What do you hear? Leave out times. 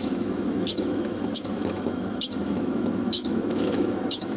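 A degu barking after mating.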